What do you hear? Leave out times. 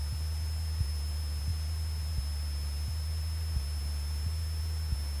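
Single-engine Cessna's piston engine droning steadily in cruise, heard as a low muffled hum through the headset intercom feed.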